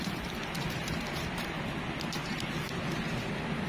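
Small wood campfire crackling: scattered sharp pops over a steady hiss, the loudest pop about three seconds in.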